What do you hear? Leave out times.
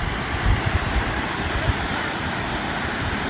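Surf breaking and washing up a beach, a steady rush of waves, with wind buffeting the microphone.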